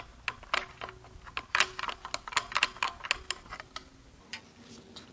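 Irregular light metallic clicks and taps of hand tools on engine parts as the crankshaft pulley of an SR20DET engine is worked off, thinning out after about four seconds.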